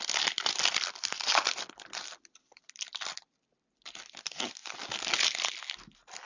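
Foil wrapper of an NFL trading-card pack crinkling as it is handled and torn open by hand, in two bouts with a pause of about a second and a half between them.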